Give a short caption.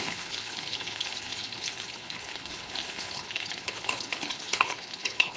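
Spice paste sizzling in oil in a metal wok while a spatula stirs it, scraping and tapping against the pan.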